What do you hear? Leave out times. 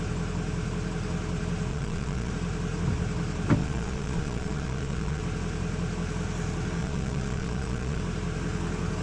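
An engine idling at one steady, unchanging pitch.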